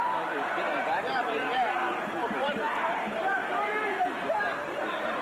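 Crowd of spectators in a gymnasium: a steady babble of many voices talking and calling out at once.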